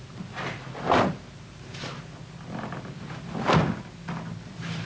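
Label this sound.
karate practitioner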